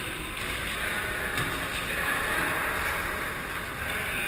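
Ambience of an indoor futsal game: a steady noisy wash of play on the court, with a faint knock about one and a half seconds in.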